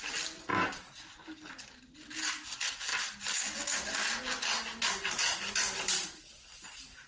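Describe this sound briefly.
Scissors cutting through construction paper in long strokes of quick, rasping snips.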